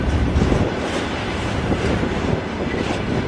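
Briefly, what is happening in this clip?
Container freight train's wagons rolling past at speed, a continuous rumble and clatter of wheels on rail.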